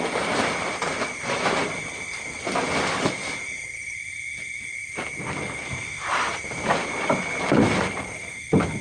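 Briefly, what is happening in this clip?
Rustling and handling of a camouflage dome tent and its plastic groundsheet as it is set up, with a few sharp knocks, over a steady high-pitched whine.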